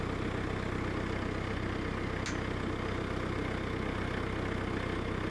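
Tractor running a hedge cutter, its engine a steady drone, with a single sharp click about two seconds in.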